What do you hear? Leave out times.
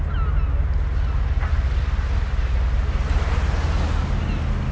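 Sea water washing against the harbor shore.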